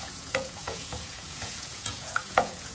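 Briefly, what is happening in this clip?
Eggs sizzling in butter in a copper ceramic-coated nonstick frying pan while a slotted spatula breaks them up, its strokes scraping and tapping against the pan in irregular short clicks over the steady sizzle.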